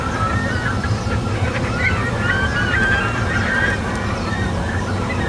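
A flock of wetland birds calling, many short overlapping calls that slide up and down in pitch, over a low steady hum.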